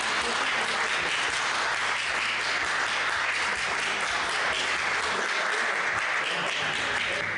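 Audience applauding steadily after a won arm-wrestling round, dying away near the end.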